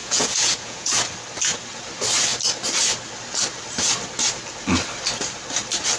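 Close-up eating sounds: a string of irregular soft clicks and smacks from chewing, mixed with a metal spoon scraping and tapping in a styrofoam takeout box, with one duller knock about four and a half seconds in.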